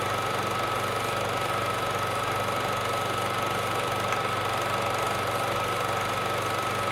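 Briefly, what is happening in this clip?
Steady machine-like hum with a constant high whine over even hiss. It does not change: the running noise of a film-transfer setup laid under silent home-movie footage.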